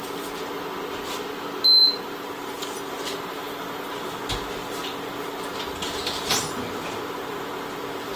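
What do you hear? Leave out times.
Utensils clinking and scraping in a pan of stir-fried rice cakes and vegetables, with scattered knocks.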